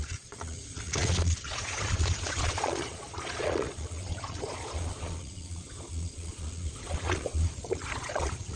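Water sloshing and splashing as someone wades through floodwater, in short irregular bursts, with a low rumble underneath.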